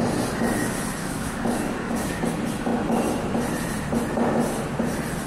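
Marker pen writing on a whiteboard: a run of short, irregular faint strokes as a word is written by hand.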